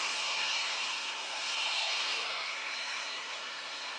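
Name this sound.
vehicle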